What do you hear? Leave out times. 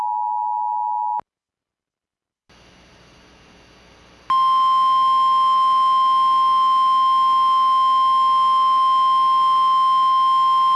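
Emergency Alert System activation tones.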